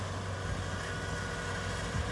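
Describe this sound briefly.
Kubota DC-70 combine harvester's diesel engine running steadily under harvesting load.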